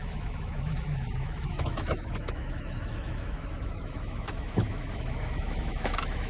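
Chevrolet pickup idling, heard from inside the cab as a steady low rumble. A few light clicks and one short thump about four and a half seconds in.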